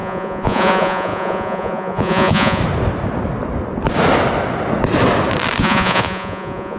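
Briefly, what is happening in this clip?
A 16-shot, 500-gram consumer firework cake firing, each shot bursting into two breaks.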